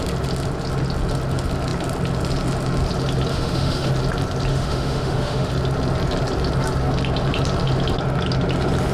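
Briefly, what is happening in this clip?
Whole sunfish frying in oil in a wok, sizzling and spattering over a steady low hum.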